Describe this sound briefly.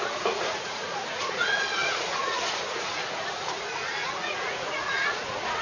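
Mixed chatter and children's voices from many bathers in a swimming pool, over steady water sloshing and splashing.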